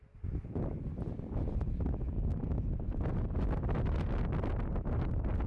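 Wind buffeting the phone's microphone: a loud, low rumbling noise that dips briefly near the start, then holds steady.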